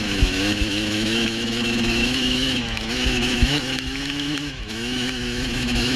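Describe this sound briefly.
Dirt bike engine running hard under the rider.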